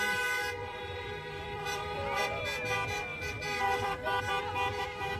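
Several car horns honking together, held and overlapping as a line of cars drives slowly past, with people shouting and cheering over them.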